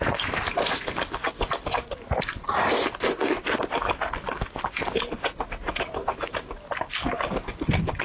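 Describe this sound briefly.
Close-miked biting and chewing of broth-soaked oden: fried fish cakes and fish balls on skewers.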